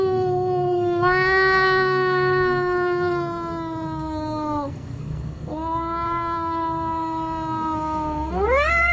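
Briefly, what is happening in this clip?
Domestic cat yowling.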